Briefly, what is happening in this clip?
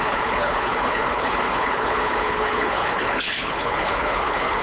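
Steady running noise of two locomotives standing coupled together during shunting.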